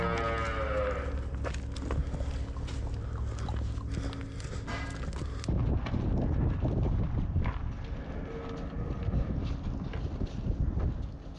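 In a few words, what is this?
cow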